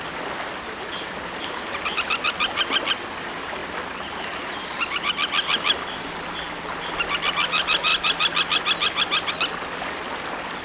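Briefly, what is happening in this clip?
Common tern giving bouts of rapid, harsh chattering calls, five runs of fast repeated notes.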